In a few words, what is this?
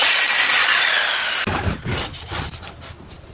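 circular saw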